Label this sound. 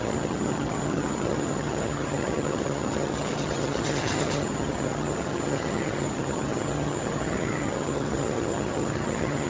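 room noise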